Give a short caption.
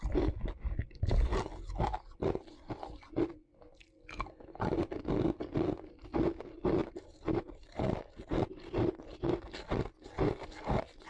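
Ice shapes being bitten and chewed right at the microphone: a rapid run of crisp crunches and cracks, with a few short pauses between bites.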